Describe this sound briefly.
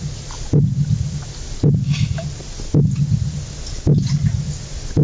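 Pile driving.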